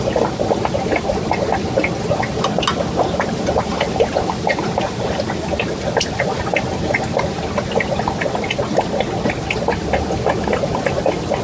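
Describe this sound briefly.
Aquarium water trickling and bubbling steadily, with many small pops and drips throughout.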